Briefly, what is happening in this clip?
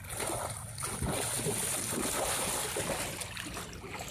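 Water splashing and sloshing as a person wades through shallow floodwater and plunges a bamboo polo fish trap down into it, in irregular splashes.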